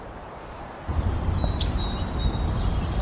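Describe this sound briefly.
Outdoor ambience.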